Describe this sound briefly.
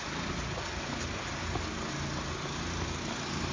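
City street traffic noise: car and truck engines running on the road, with a steady rumble.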